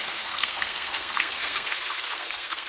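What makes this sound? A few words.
waterfall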